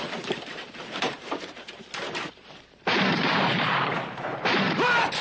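Clattering and knocks, then loud gunfire about three seconds in, and again shortly before the end.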